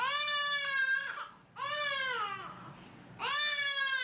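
Baby crying in three long, high wails with short breaths between, each wail falling in pitch at its end, as she is given an injection in the buttock.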